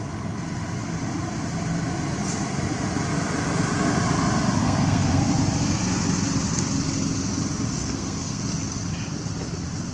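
A motor vehicle passing, its rumble swelling to a peak about halfway through and then fading, over a constant high hiss.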